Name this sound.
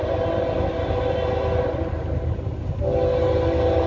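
train horn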